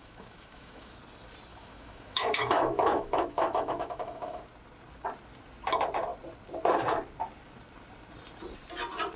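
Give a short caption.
Metal spatula scraping and clattering against a gas grill's grate in three bouts, with food sizzling on the grill.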